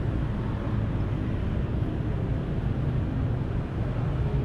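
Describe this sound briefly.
Street traffic, a steady rumble of engines running and passing.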